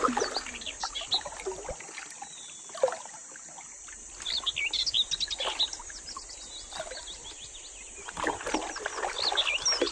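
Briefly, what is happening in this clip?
Water swishing in spells as a wooden gold pan is swirled in a shallow stream, over a steady high insect drone and birds chirping.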